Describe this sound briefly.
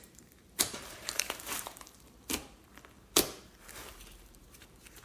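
Hands squishing, poking and stretching glittery slime, giving sharp wet pops and crackles.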